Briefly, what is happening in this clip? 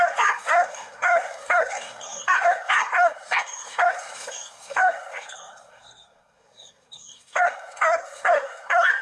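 Hounds barking treed, reared up against the trunk.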